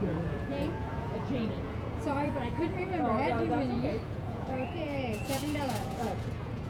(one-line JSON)
{"title": "neoscenes: parade from hot dog stand", "latitude": "34.54", "longitude": "-112.47", "altitude": "1626", "timezone": "Europe/Berlin"}